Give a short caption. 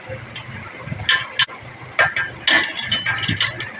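Ratchet wrench clicking in irregular runs, with metal clinks, as the exhaust silencer's mounting bolt is tightened on a motorcycle.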